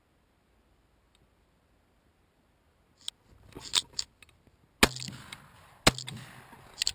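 Two gunshots about a second apart, each a sharp crack followed by a short low rumble. Before them come rustling and knocks of someone moving fast through low brush, and more knocks near the end.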